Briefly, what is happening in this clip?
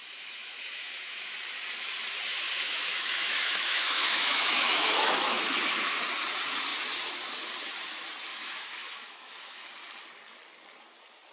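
A vehicle passing by.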